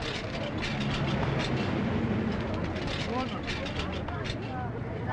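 Busy city-street ambience: motor traffic running steadily, mixed with the chatter of many voices.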